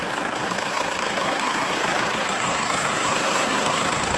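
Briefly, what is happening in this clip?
Kubota compact tractor's diesel engine running at low revs as the tractor is driven slowly across the paved lot.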